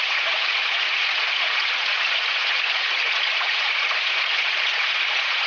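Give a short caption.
Shallow, rocky forest stream running over stones and a small step, a faint, steady rush of water.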